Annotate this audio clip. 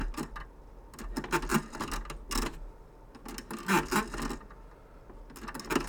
Sound effects > Objects / House appliances
GAMECas-Blue Snowball Microphone, CU Slot Machine, Antique, Lever Pulls Nicholas Judy TDC
An antique slot machine lever pulls.